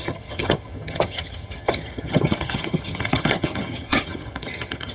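Light rustling and small scattered ticks of paper sticker sheets being handled, with one sharp click about four seconds in.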